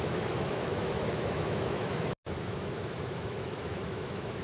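Steady rush of the Stuibenfall waterfall. It breaks off briefly a little before the middle and then carries on slightly quieter.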